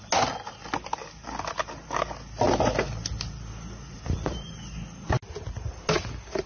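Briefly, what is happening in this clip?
Machete striking and splitting green bamboo: runs of sharp knocks and clicks as a bamboo tube is cut open.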